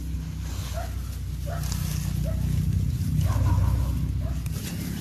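Short, soft rising animal calls, about six of them spaced roughly a second apart, over a low steady hum.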